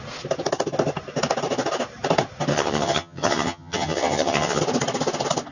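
A hammer lightly and rapidly tapping a piece of old bearing race used as a driver, seating a new rear pinion seal into a Nissan R200 differential housing. It is a quick run of many taps a second with short pauses, then one louder knock near the end.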